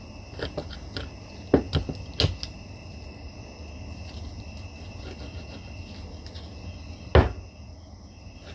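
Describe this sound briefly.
Light metallic clicks and knocks of steel gears, shafts and bearings being seated and turned by hand in the open gear case of a Toro 74-1861 three-speed mower transmission.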